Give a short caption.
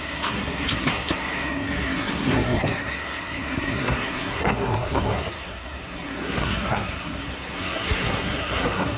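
Front-loading garbage truck compacting its load: the engine and hydraulic pump run under load with a steady whine.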